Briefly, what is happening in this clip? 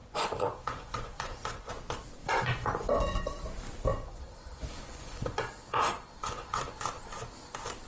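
Chef's knife slicing garlic cloves into thin slices on a bamboo cutting board: a run of quick cuts, each tapping the board, with a few louder knocks.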